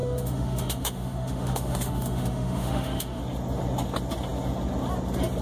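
Airliner cabin noise: the steady low hum and rush of the aircraft while it taxis, with scattered small clicks and knocks. A single cabin chime is fading away at the start.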